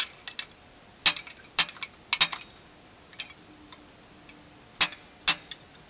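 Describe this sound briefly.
Hand hammer striking a steel set tool held on a stainless steel sheet buckler resting on an anvil: about thirty sharp metallic clinks, irregular, some in quick pairs and runs, with short pauses between groups.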